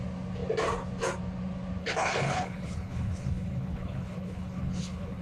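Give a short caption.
Hands picking jute mallow (saluyot) leaves off their stems, with leaf rustling and small stem snaps.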